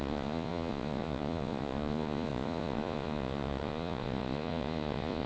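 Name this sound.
jet airliner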